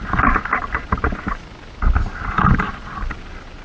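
A quick run of light clicks and knocks, then a louder knock with a brief scrape about two and a half seconds in: handling knocks around a glass reptile enclosure.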